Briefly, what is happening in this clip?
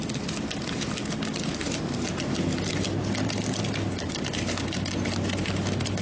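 Car pulling away and accelerating.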